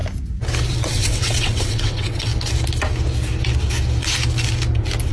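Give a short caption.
Vinyl stickers and paper handled close up: slid out of clear plastic bins and laid onto packaging, with rustling and frequent sharp clicks and taps.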